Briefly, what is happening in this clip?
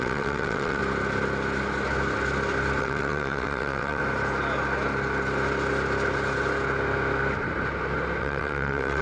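MTD walk-behind snowblower's 5 hp engine running steadily at a constant speed.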